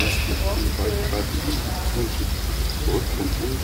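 Indistinct talking of several people in a large, echoing hall, over a steady low rumble. A brief high tone sounds just after the start.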